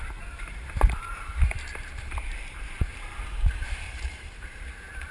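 Skis sliding over packed snow, picked up by a GoPro worn by the skier, with a steady low rumble and several knocks, the loudest about half a second in.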